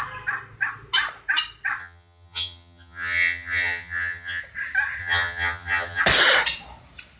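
Helmeted guineafowl calling: a rapid run of short, harsh repeated cackles that thickens into a steady chatter partway through. About five and a half seconds in there is one much louder, harsh half-second burst.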